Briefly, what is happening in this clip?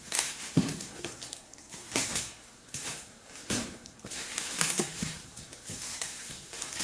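Cardboard box and brown packing tape being torn and pulled apart by hand: irregular bursts of ripping and rustling, some sharp and loud, with quieter handling between them.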